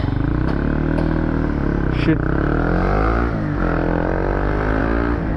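Honda CB150R single-cylinder motorcycle engine accelerating through the gears, its pitch climbing and dropping back at each upshift about three times, over wind rush on the rider's camera.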